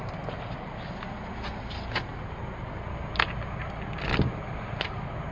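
A key is slid into and turned in a garage door's cylinder lock, giving a few faint metallic clicks and scrapes, the loudest about three-quarters of the way through, over a low steady outdoor rumble.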